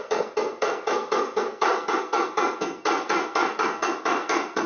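Rubber mallet lightly tapping the finned oil pan of a Mercedes-Benz M117 V8 in quick, even strokes, about four a second, each leaving a short metallic ring. The taps are meant to pop the unbolted pan free of the engine block.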